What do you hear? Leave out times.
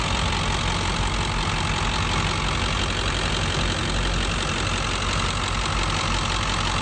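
2002 Ford F250's 7.3-litre Powerstroke V8 turbo diesel idling steadily, heard close over the open engine bay; the engine is purring smoothly, in good running health.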